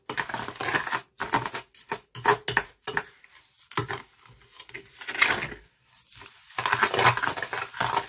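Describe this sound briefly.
Plastic spoon stirring slime and crunchy beads in a glass baking dish: a run of irregular short scraping, crackling strokes against the glass.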